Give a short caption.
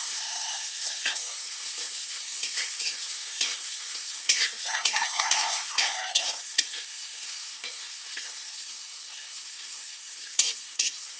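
Corned beef, onion, garlic and tomato sizzling in hot oil in a wok, with a metal spoon stirring and scraping against the pan in many short ticks. A rooster crows now and then in the background.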